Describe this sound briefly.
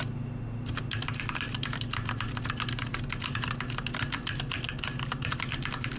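Typing on a Qisan Magicforce Smart 49-key 40% mechanical keyboard with Gateron Brown tactile switches and ABS keycaps: a dense stream of key clicks, broken by a few short pauses, over a low steady hum.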